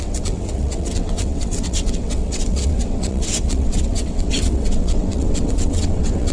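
Soft rustling and light taps of hands laying French fries onto a taco tortilla and folding its edges, over a steady low hum.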